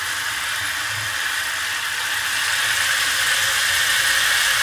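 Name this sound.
water tap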